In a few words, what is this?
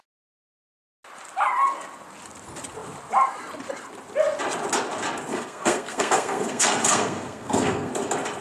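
dog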